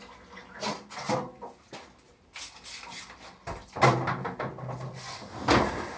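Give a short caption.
Plastic fodder trays being handled on wooden shelf racks: irregular clunks, knocks and scrapes of plastic against wood, with some water splashing.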